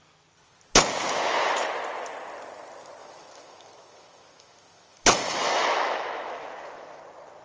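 Two shots from a Taurus .40 caliber pistol, about four seconds apart, each followed by a long echo that dies away over two or three seconds.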